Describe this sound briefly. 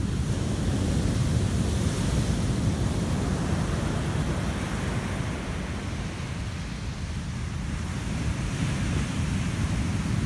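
Heavy ocean surf breaking and washing up a sand beach: a steady roar of breaking waves and foam that swells several times as waves come in.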